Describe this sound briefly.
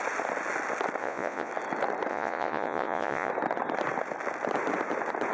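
Many fireworks and firecrackers going off at once from several places across the city, an unbroken din of overlapping crackles and bangs with no pause.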